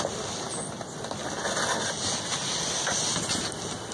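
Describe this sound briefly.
Pet raccoon moving about on a fabric cover and handling its food: irregular soft taps and rustles.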